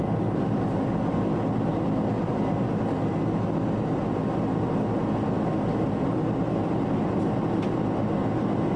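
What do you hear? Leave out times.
Boeing 747 cabin noise during climb-out: steady jet engine and airflow noise heard from inside the cabin, with several steady hum tones.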